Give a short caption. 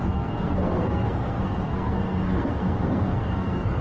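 JR West 223 series 2000 subseries electric train running steadily at speed, heard from inside the carriage: a constant rumble of wheels on rail with a faint steady high tone and occasional light knocks.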